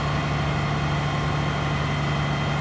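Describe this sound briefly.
Diesel engine of a 2007 Peterbilt 340 crane truck running at raised speed to drive the crane's hydraulics while the boom is raised and extended.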